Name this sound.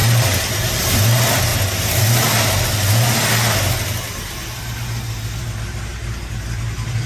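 V8 engine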